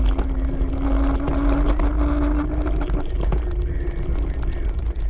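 Wind buffeting the microphone on a moving Kaabo Wolf King GT electric scooter. Its hub motor whines, rising slowly in pitch as the scooter gathers speed, then fades about three seconds in.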